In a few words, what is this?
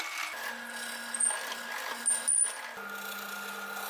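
drill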